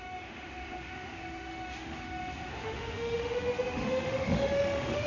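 A JR West 681/683-series limited express electric train pulling away from a station platform. A steady electrical hum gives way, about two and a half seconds in, to a motor whine that rises steadily in pitch as the train accelerates, over a low rumble of the moving cars that grows louder.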